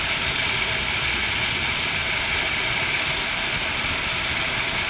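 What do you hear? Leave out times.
Jet boat running fast on a river: steady motor noise mixed with water rushing past the hull and wind on the microphone.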